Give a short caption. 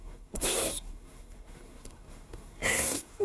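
A woman crying.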